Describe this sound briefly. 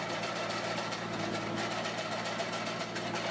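Avant 635 compact loader's diesel engine running steadily under load while the boom-mounted hedge trimmer's cutter bar runs and cuts through hedge branches, a dense hiss with many small snaps.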